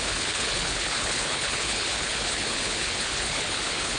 Beitou - thunderstorms
thunderstorms, Sony PCM D50 + Soundman OKM II